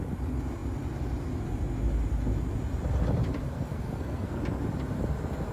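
Steady low rumble of a pickup truck under way, heard from its open bed, with wind on the microphone and a few faint light ticks around the middle.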